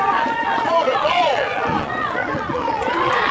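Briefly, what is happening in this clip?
Football crowd yelling and cheering during a play, many raised voices overlapping without a break.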